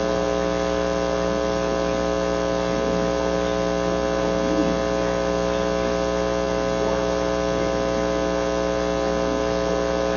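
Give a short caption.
Steady electrical mains hum: a stack of unchanging buzzing tones at a constant level, with no other sound standing out above it.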